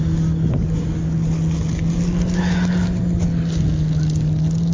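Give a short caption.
Steady engine drone holding one pitch, over low wind rumble on the microphone, with light crinkling of a plastic tackle bag being handled.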